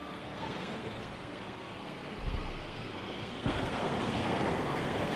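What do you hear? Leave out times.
Ocean surf washing onto a beach, with wind buffeting the microphone.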